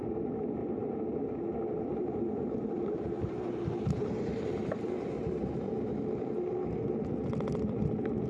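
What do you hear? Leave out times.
Steady rolling noise of a knobby bicycle tyre on a concrete road, with sharp knocks now and then as it rides over cracks and bumps.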